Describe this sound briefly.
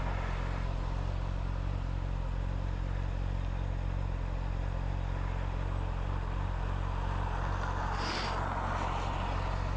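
Motorcycle engine idling steadily at an even pitch, with no revving.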